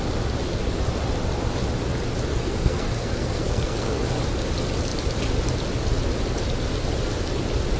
Wind in Pines with Snow and ice Falling from Trees Figuried
breeze, ice, pine, pines, snow, Trees, wind, windy